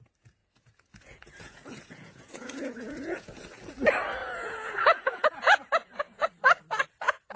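Small dog barking in quick, high yaps, about three a second, starting about four and a half seconds in and carrying on. Before that comes a rough rustling noise and a louder burst about three and a half seconds in.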